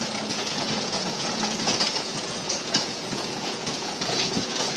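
Rotating kiddie motorcycle ride running, its machinery giving a steady rattling rumble.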